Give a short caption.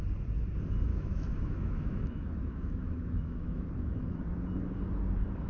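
Steady low outdoor rumble.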